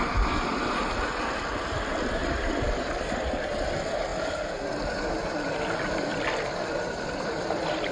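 Shallow river water flowing and sloshing around a Traxxas TRX-4 Land Rover Defender RC crawler as it wades through, with a brief knock about half a second in.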